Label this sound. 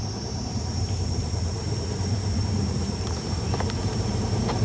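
insects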